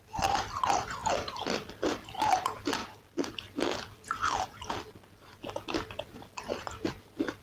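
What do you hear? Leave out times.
Close-miked crunchy biting and chewing of a crisp-coated dessert, in quick crackling crunches.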